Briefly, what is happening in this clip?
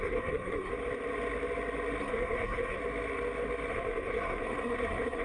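John Deere 2305 compact tractor's three-cylinder diesel engine running steadily as the tractor drives, heard from on board.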